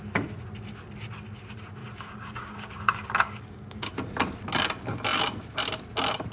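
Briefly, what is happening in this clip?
Ratchet wrench with a deep socket clicking as it backs off the master cylinder mounting nuts.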